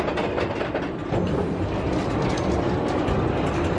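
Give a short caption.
Mine-train roller coaster cars rumbling along the track.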